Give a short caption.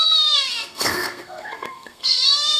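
Kittens meowing.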